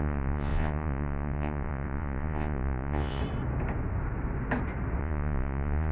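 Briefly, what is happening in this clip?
Metal spanner clicking and clinking on a bolt at the base of a Honda EP1000 generator's frame as the bolt is tightened, in scattered short ticks over a steady low rumble.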